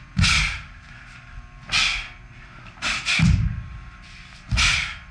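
Taekwondo uniform (dobok) snapping sharply with each kick and strike of a pattern, a crack about every second, some with a thud of bare feet landing on the floor. The loudest, a quick double crack, comes about three seconds in.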